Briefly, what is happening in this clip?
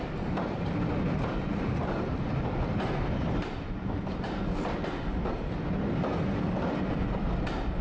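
Railway passenger coaches rolling past, wheels clattering over rail joints and points in a steady run of irregular clicks and knocks over a constant rolling noise.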